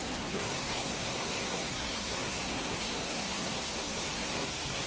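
Steady, even rush of a waterfall, with no breaks or distinct events.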